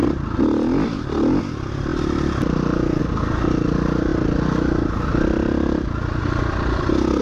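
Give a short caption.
KTM 350 EXC-F dirt bike's four-stroke single-cylinder engine riding single-track, revving up and down in repeated swells as the rider works the throttle, with the clatter and scrape of the bike over the rough trail.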